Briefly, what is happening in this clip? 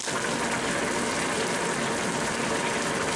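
Pot of instant ramen simmering on a gas hob, a steady bubbling hiss, with chopsticks stirring the noodles.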